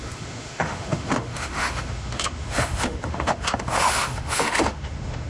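Clicks, knocks and scrapes of an e-bike battery pack being handled and fitted into the frame's battery compartment, with a longer stretch of scraping about four seconds in.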